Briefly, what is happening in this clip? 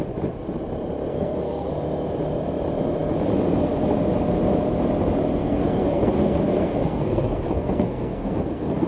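Honda PCX 125 scooter's single-cylinder four-stroke engine running under way, with road and wind noise; the engine note swells and eases a few times as the throttle changes.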